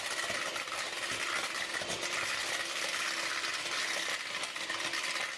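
Electric hand mixer running steadily, its metal beaters clinking against a glass bowl as they beat eggs into a cake batter.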